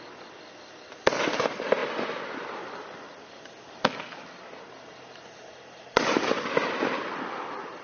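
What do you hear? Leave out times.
Raccoon Fireworks 'Uncle Sam' 9-shot 3-inch nishiki cake firing one shot at a time.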